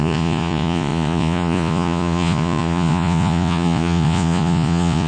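Steady low hum of a running fan or motor, with a few light knocks.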